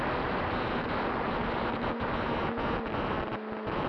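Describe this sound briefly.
Radio-controlled Cessna 188 model airplane in flight, heard from its onboard camera: a loud, steady engine drone buried in heavy wind rush on the microphone.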